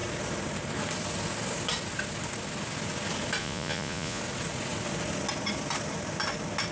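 Noodles sizzling in a hot frying pan while being stirred. Sharp spatula clicks against the pan come now and then, several in quick succession near the end.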